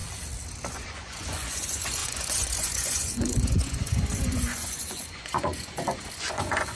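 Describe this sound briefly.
Spinning fishing reel being cranked to bring in a hooked fish, a rattly mechanical whirr.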